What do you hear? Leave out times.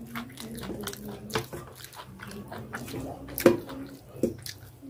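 Close chewing and biting sounds of a man eating chicken curry and rice by hand: quiet wet mouth clicks and smacks.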